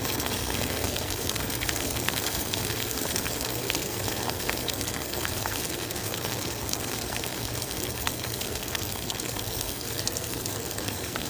Sound effects > Objects / House appliances
Boiling pot of water on kitchen stove.
boil, boiling, cook, cooker, cooking, food, hot, kitchen, pot, stove, water